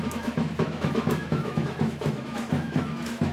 Jiron Ramirez Hurtado, Iquitos, Peru - Belen market sounds
Belen market sounds
Maynas, Loreto, Peru, 3 February, 14:19